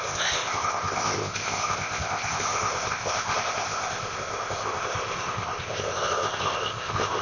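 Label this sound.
water flow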